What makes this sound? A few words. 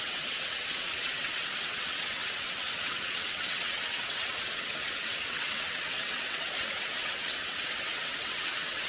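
waterfall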